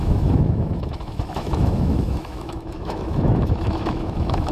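Mountain bike descending a rough dirt trail at speed: wind buffeting the camera microphone over the rumble of tyres on dirt and rocks, with scattered rattles and clicks from the bike.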